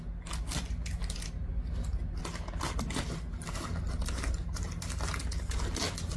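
A bag being opened and rummaged through by hand: faint crinkling and scattered light clicks and rustles over a low, steady hum.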